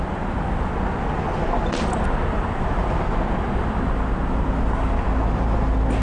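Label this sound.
street traffic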